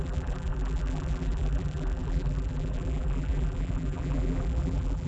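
Wind buffeting the microphone of a GoPro Hero10 mounted on the roof of a moving car, a steady low rumble mixed with road noise from the car driving.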